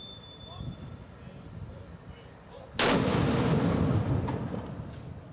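A field howitzer fires a single shot, the traditional noon gun, a little past halfway: a sudden loud blast followed by its echo dying away over about two seconds.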